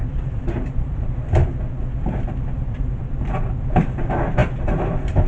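A large cardboard shipping box being tugged and pried open by hand: scattered knocks, scrapes and rustles of cardboard, with one sharp, loud knock just before the end.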